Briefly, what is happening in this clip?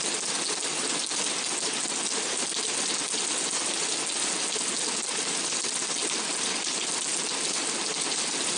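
Steady rain falling, a constant hiss dotted with the ticks of individual drops.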